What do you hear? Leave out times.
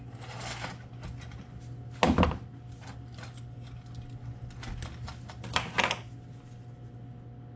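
Irregular small metallic clicks, taps and scrapes of hand tools working the bent retaining clips off the underside of a Toastmaster Model 1B9 toaster, with a handful of sharper clinks scattered through.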